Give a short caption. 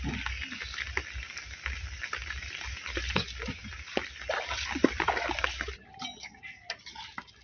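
Heavy rain falling, a dense hiss of countless drop impacts over a low rumble.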